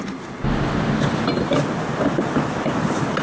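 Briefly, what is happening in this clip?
Milling machine spindle turning a boring head as it cuts a bored hole in a metal plate: a steady whine with several even tones, in four stretches that start and stop abruptly.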